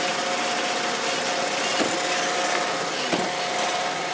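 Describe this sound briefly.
iRobot Roomba robot vacuum running: a steady whir from its vacuum motor and brushes with a constant hum, a lower motor tone that comes and goes, and a few short knocks.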